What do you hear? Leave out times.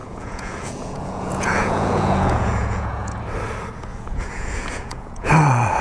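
A man breathing hard.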